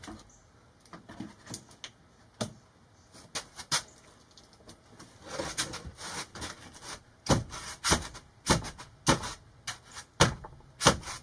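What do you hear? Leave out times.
Hand work on a wooden cabinet as it is fitted and clamped with a trigger bar clamp: scattered clicks, knocks and rubbing.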